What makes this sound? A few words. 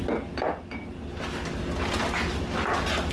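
frying pan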